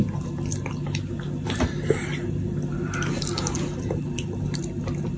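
A small child chewing and biting into a soft vatrushka pastry, faintly: scattered small mouth clicks over a low steady hum.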